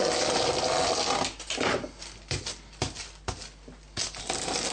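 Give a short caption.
Aluminium adhesive tape being cut with a blade along the edge of an MDF board, the trimmed foil tearing and crinkling as it comes away.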